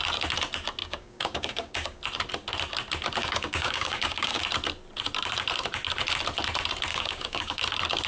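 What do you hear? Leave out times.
Fast, continuous typing on a Cherry MX 8100 keyboard with vintage-ish Cherry MX Brown tactile switches and injection-lubed stabilizers.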